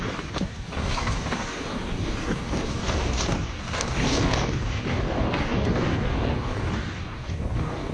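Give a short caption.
Wind rushing over an action camera's microphone as a mountain bike descends a dry dirt singletrack at speed, with steady tyre rumble and frequent clattering knocks from the bike jolting over bumps.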